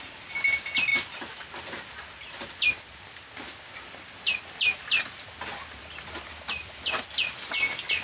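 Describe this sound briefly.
Bull eating fresh-cut grass, pulling and chewing the stalks with irregular crackling and rustling.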